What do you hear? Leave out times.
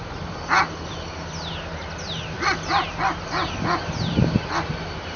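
A dog barking.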